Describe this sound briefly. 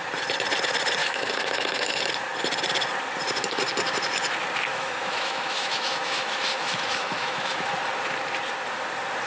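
A hand-held rotary tool spinning up and running against the cast-iron body of a Stanley Bailey No. 5 hand plane to clean off rust, its whine wavering in pitch under load over a steady scraping rub.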